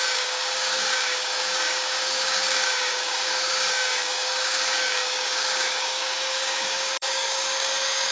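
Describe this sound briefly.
Electric sanding disc running with a steady whine while a piece of sonokeling rosewood root is pressed and shaped against it, the abrasive hissing on the wood.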